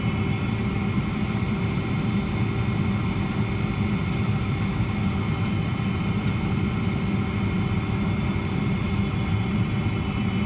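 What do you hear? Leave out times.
Steady in-cabin noise of a Boeing 777-300ER heard beside the wing: a low, even roar of airflow and its GE90-115B turbofans, with a few steady whining tones above it.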